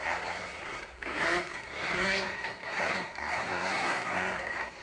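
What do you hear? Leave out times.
Engine of an Edge 540 3D aerobatic RC model airplane, its pitch rising and falling over and over as the throttle is worked through hovers and aerobatic manoeuvres.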